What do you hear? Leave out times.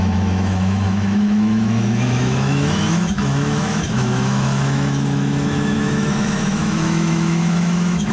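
Mazda RX3 race car's bridgeport-ported rotary engine at full throttle, heard from inside the cabin: the engine note climbs and drops back with each upshift.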